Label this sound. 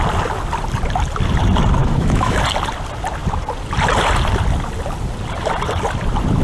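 waves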